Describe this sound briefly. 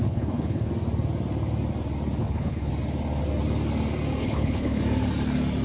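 An engine runs steadily with a fine regular pulse.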